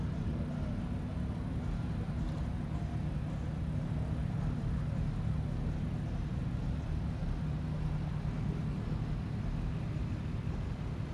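2023 Nissan Z's twin-turbo V6 idling steadily, a constant low hum.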